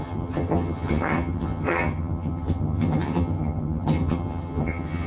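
Ceiling fan with a 212 mm spinner motor and 52-inch blades running on its lowest speed, a faint steady hum, with three sharp clicks between about a half and two seconds in and a fainter one later.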